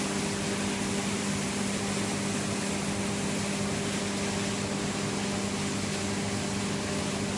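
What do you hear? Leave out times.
Wood chip hammer mill running steadily while grinding chips fed in by a belt conveyor: a loud, even machine hum with a strong low tone under a constant hiss.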